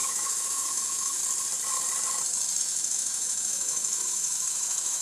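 Wound mechanical alarm clock movement running, its wheel train giving a steady high hiss.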